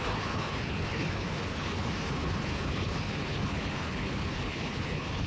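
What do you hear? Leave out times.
Background road traffic.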